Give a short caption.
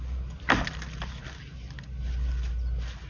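Felling axe chopping into wood.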